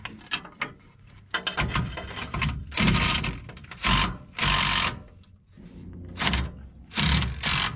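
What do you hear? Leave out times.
Hand tools working on the truck's underside: clusters of rapid mechanical clicking and metal clanks.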